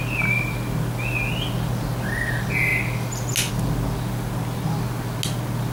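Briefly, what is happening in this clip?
A few faint bird chirps.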